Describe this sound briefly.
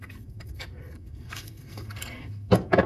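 Cast-iron tailstock of a Craftsman 6-inch lathe being set onto the bed ways and slid into place.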